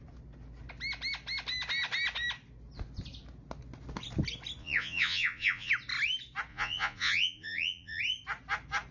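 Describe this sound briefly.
Javan mynas calling in several loud bursts of quick repeated chattering notes and harsh squawks, with quieter gaps between.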